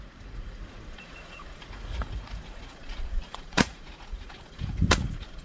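Two sharp slingshot shots about a second and a half apart, with a few fainter clicks between them: the snap of rubber bands released at birds in flight.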